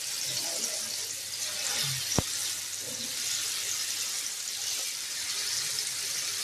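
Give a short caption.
Marinated boneless chicken pieces sizzling as they shallow-fry in hot oil in a pan.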